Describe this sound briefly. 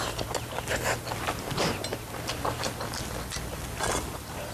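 Close-up eating sounds: slurping noodles and chewing, many short wet clicks and smacks.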